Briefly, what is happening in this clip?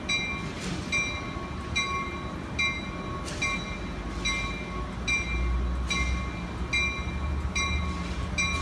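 Amtrak Pacific Surfliner passenger train rolling slowly into the station under a steady low rumble.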